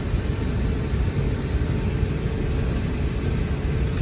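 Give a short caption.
Steady low rumble inside a jet airliner's cabin while the aircraft is on the ground, with a faint steady hum above it.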